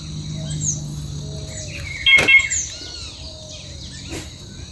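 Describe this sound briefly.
Birds chirping along the riverbank in many short, downward-sliding calls over a steady high hum.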